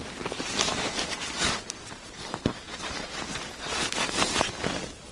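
Crunching and rustling of packed snow and winter clothing as a person shifts and handles tackle at an ice-fishing hole, with a few sharp clicks. It dies down near the end.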